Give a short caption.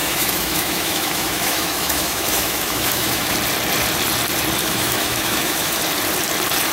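Marinated chicken pieces bubbling and sizzling in oil and their own juices in a pan: a steady crackle with occasional small pops.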